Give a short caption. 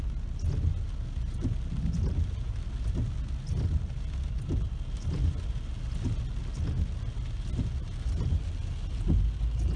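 Heavy rain hitting a car's roof and windshield in separate, irregular drops, heard from inside the car over a steady low rumble of the vehicle and traffic.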